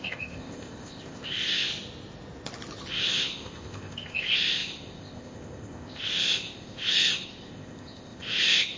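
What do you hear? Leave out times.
Small birds at a ground feeder: scattered short, high chirps.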